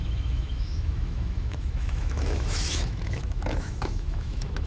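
A steady low outdoor rumble, with a short rustling swish about halfway through as the angler rises from his seat and lifts the pole, then a few light clicks near the end.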